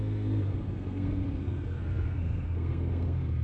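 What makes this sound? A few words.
vehicle engine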